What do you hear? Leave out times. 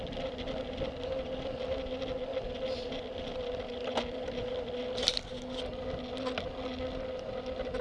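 Cyclocross bike racing in a pack, heard from a camera mounted on the bike.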